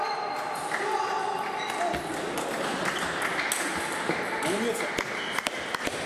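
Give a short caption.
Table tennis balls clicking off paddles and tables in quick rallies, with indistinct voices and chatter in the background.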